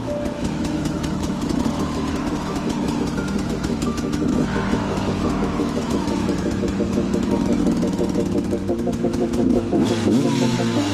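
Enduro dirt bike engine running with uneven revs that rise and fall, then drop sharply near the end.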